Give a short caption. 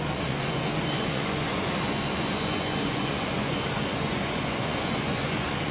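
Steady, loud drone of an ammonia refrigeration plant's running machinery, electric-motor-driven centrifugal pumps among it.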